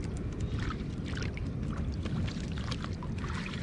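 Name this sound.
water splashing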